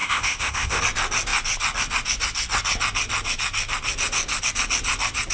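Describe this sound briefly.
Charcoal pencil rubbed back and forth on the sandpaper face of a sanding paddle, a steady run of quick, even scratching strokes, sanding the charcoal core down to a long sharp point.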